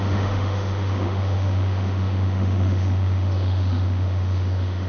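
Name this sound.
engine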